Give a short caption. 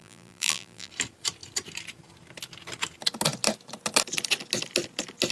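Scattered clicks, taps and light scrapes of small hard plastic and metal toy parts being handled and snapped together by hand.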